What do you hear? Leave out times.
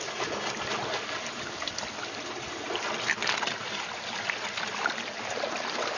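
Swirling water draining down a whirlpool hole, with steady sloshing and many small splashes as a hand pushes plastic toy cars through the water.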